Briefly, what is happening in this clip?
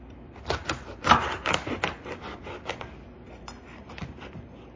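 Hard dried salted tilapia (koobi) being cut into pieces: groups of sharp cutting strokes with short pauses between.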